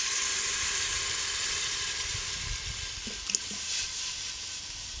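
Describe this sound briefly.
Cold water poured from a plastic bottle into a cast-iron pot of hot sautéed onion and carrot.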